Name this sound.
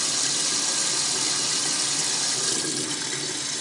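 water tap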